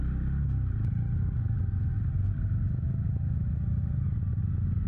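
Motorcycle running on the road, a loud steady low rumble.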